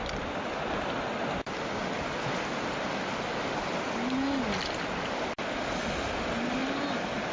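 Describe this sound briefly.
Steady rushing of a fast-flowing muddy river, with a few light clicks as snail shells are handled.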